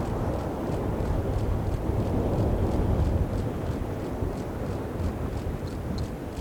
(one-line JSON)
{"title": "Valgrisenche AO, Italia - Valgrisenche Dam adapting work. Explosion", "date": "2013-05-24 12:56:00", "description": "Explosion for the work of adapting the Beauregard Dam in Valgrisenche. Aosta Valley. Italy. In the background flurry of photographs. Recorded with Canon 5D MKIII + Rode Video Mic.", "latitude": "45.62", "longitude": "7.06", "altitude": "1704", "timezone": "Europe/Rome"}